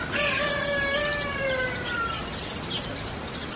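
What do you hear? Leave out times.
Small birds chirping faintly.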